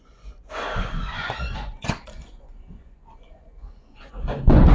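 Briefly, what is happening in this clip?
Playing cards handled on a tabletop.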